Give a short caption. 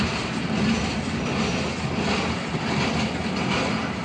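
Railroad tank cars of a freight oil train rolling past: a steady rumble of steel wheels on rail with repeated clickety-clack over the rail joints.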